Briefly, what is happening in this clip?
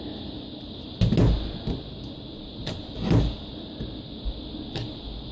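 Hard plastic clicks and knocks as the two halves of an Allen-Bradley 1794-TB3 Flex I/O wiring base are pressed and snapped back together.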